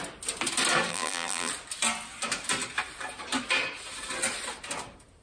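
Sheet-metal stove pipe being turned and handled on a metal workbench while it is marked for cutting: a run of irregular light scrapes, taps and rattles that stops about five seconds in.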